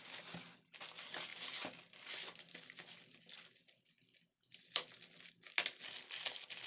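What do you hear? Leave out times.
Plastic mailer bag wrapped in packing tape crinkling as it is handled and cut open with a hobby knife, with the tape tearing. The crackling comes and goes in irregular spells with a few short pauses.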